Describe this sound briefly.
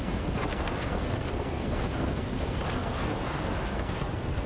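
Heavy wind noise buffeting the microphone of a motorcycle rider's helmet camera at road speed, a steady loud rumble that covers the bike's engine.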